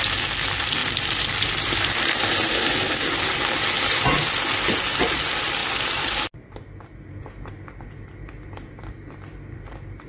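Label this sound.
frying pan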